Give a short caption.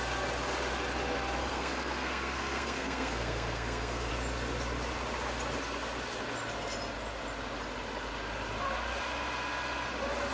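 Small crawler bulldozer's diesel engine running steadily under load as it pushes dirt fill.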